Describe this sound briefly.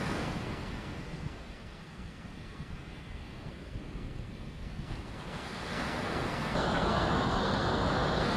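Ocean surf breaking and washing up a sandy beach, coming in surges that swell and ease.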